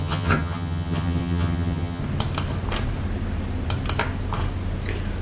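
Computer mouse clicking: three pairs of short sharp clicks, near the start, about two and a half seconds in and about four seconds in, over a faint steady low hum.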